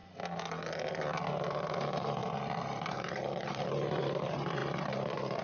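Rally car engine running steadily at a constant pitch, with scattered clicks and knocks over it. The car has rolled onto its side after a crash.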